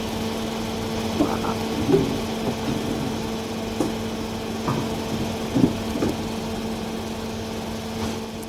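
Room tone: a steady low electrical or fan hum, with a few faint brief sounds from the room now and then. The soldering itself makes no sound of its own.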